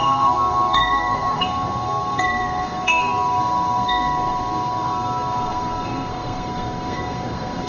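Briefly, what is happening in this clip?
Chimes ringing.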